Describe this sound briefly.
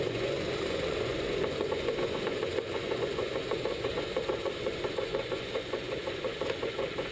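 Quarter-scale Vario Ecureuil RC helicopter's drive and rotor running steadily.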